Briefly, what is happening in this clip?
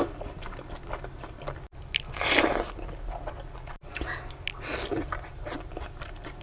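Close-miked eating sounds.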